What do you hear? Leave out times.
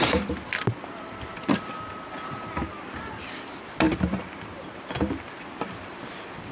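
Firewood being split into kindling with a hand-held blade.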